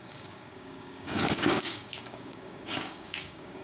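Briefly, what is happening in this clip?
Metal tags on a vizsla puppy's collar jingling in five short bursts as the dog moves about on a bed, with bedding rustling under it.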